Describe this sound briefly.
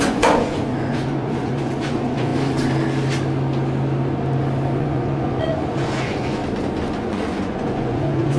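Hydraulic elevator car.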